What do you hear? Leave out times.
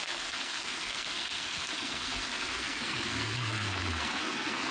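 Small waterfall pouring over a stacked-stone wall into a rocky pool: a steady rush and splash of falling water.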